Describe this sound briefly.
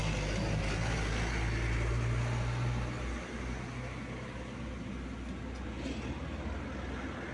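A motor vehicle passing.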